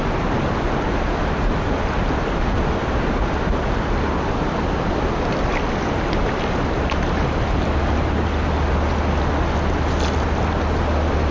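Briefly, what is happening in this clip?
Steady rushing water of a shallow river rapid.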